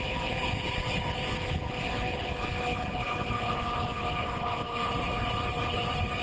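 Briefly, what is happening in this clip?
Whine of the Bixler's electric motor and propeller, recorded on board, over wind rushing past the microphone. The whine holds steady.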